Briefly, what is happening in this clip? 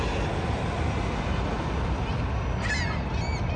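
CTA city bus pulling away, its engine and road noise fading steadily.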